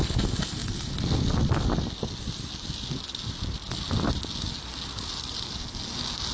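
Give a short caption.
Stick-welding arc burning a thick 6.4 mm electrode.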